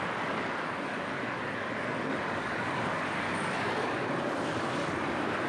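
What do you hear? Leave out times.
Street traffic noise.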